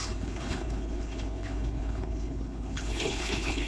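Powdered washing soda poured from a measuring cup into a bucket of water: a soft hiss that starts about three seconds in.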